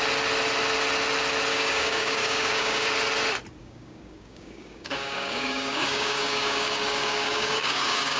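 Cordless drill running slowly, boring a hole through a multimeter's moulded plastic front panel with a bit that seems blunt. It stops just before three and a half seconds in and starts again about a second and a half later, its pitch rising as it speeds up, then runs steadily.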